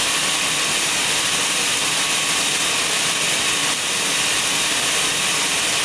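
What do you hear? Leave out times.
A steady, bright hiss that never changes, with no other sound standing out.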